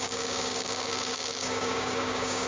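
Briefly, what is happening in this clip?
Robotic MIG welding arc on steel tubing: a steady crackling hiss that stops and starts again several times as the robot finishes one weld and strikes the next. A constant steady hum runs underneath.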